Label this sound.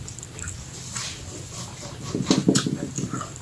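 dog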